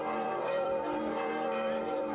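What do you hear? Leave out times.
Several church bells ringing together in a continuous peal, their strokes overlapping into one sustained ringing.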